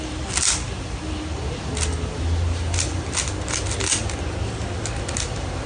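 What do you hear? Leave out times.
Rubik's cube being turned by hand.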